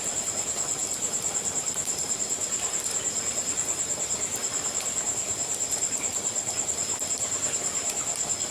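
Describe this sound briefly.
A cricket trilling steadily at a high pitch, with scattered small crackles from the wood fire burning under a cooking pot.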